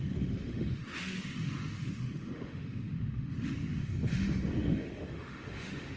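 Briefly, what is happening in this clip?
A full field of motocross bikes idling and revving at the starting gate, many engines overlapping in a dense, continuous drone, with throttles blipped up and down again and again.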